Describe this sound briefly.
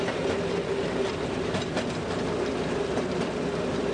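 Railroad motorcar (speeder) running along the track, heard from inside its cab: a steady engine and running-gear drone with occasional clicks.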